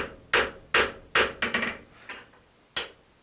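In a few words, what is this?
hammer on anvil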